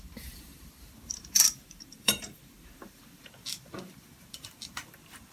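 Steel F-clamp being fitted and tightened onto an aluminium plate on a wooden bench: a few scattered sharp metallic clicks and clinks, the two loudest about one and a half and two seconds in.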